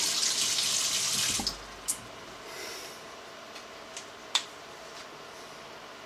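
A bathroom sink tap runs with a steady hiss for nearly two seconds, then is shut off. A few sharp clicks follow.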